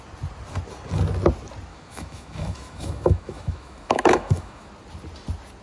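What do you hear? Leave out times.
A kitchen knife cuts through a crusty bread loaf in a series of short, sharp crackling strokes.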